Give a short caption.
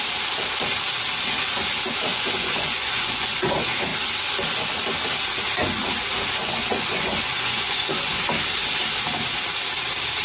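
Food frying with a steady sizzle in a wok, a metal ladle stirring and now and then knocking and scraping against the pan.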